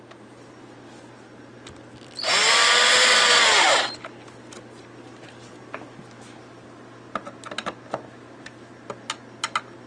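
Power drill run in one short burst of about a second and a half, its motor speeding up and then slowing down. Near the end, scattered light clicks and taps.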